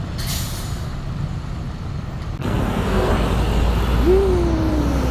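Large coach engines running in a bus yard, with a short hiss of air about half a second in. After an abrupt change a little over two seconds in, a Mercedes-Benz OC 500 RF 2542 double-decker coach drives past with a loud low engine rumble. Its whine rises and then slowly falls.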